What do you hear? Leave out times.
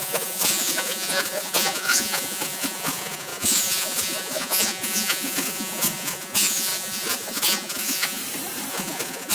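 Four-lane pneumatic cup filling and sealing machine running.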